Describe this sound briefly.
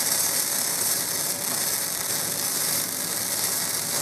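MIG welding arc crackling and hissing steadily as a bead is laid.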